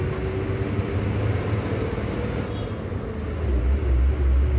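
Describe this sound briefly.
Bus engine running with a low steady drone heard from inside the driver's cabin.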